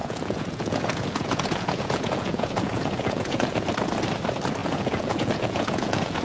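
Horses galloping: many hoofbeats running together, growing louder about half a second in and fading near the end.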